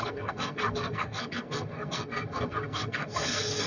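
A scratch-off lottery ticket being scraped with a fingernail, in quick, even strokes of about six or seven a second. Near the end the strokes give way to a short, steady hiss.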